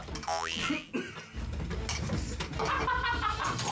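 A man slurping scalding-hot shirataki noodles, with a rising, strained whine about half a second in. Muffled grunting sounds follow as he and the other man hold scalding-hot oden in their mouths.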